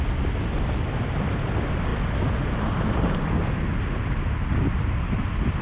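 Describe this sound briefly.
Car driving through city traffic: a steady rumble of road and engine noise, with some wind on the microphone.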